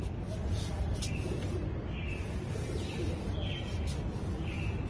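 A bird calling outdoors, repeating a short, slightly falling chirp about once a second or so, over a steady low background rumble.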